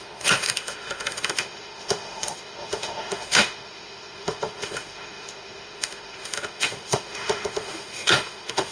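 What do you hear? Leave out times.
Irregular sharp metallic clicks and taps of a Gerber Shard keychain tool's flathead tip turning a wood screw out, the steel tip slipping and catching in the screw head, with a few louder knocks among them.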